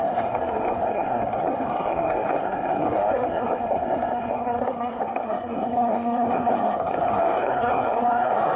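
Ambient soundtrack of an outdoor sound-and-light show played over loudspeakers: a steady drone of held tones over a low wash of sound, with no beat.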